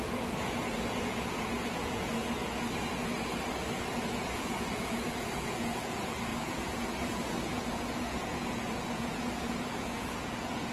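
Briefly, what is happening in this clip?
N700-series Shinkansen train running slowly along the station tracks.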